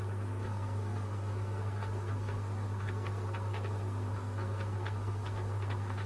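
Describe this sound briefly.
A steady low electrical hum with many steady overtones. Faint clicks and scratches are scattered through it.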